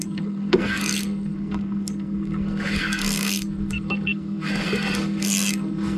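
Boat motor running with a steady low hum, overlaid by several short hissing bursts and scattered sharp clicks.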